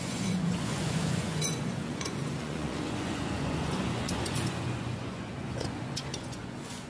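Steady low hum of a motor vehicle engine, with scattered light clinks of a metal spoon and fork against a ceramic bowl.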